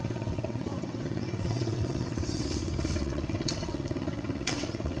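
Small engine running steadily with an even rapid pulse, and two sharp clicks in the second half.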